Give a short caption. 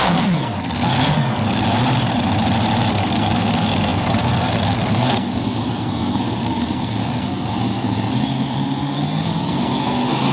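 Multi-engine, supercharged, alcohol-burning super modified pulling tractor idling.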